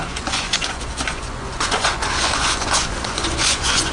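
Paper banknotes rustling and flicking as cash is handled by hand, with a few crisp clicks and snaps of the bills.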